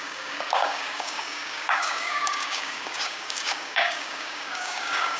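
Kitchenware being handled: three sharp clinks, each with a brief ring, among lighter ticks and taps.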